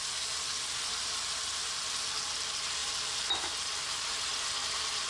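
Hot pan of onion, tomato and tomato sauce sautéing in olive oil, sizzling steadily as a little water is poured in, with one faint click about three seconds in.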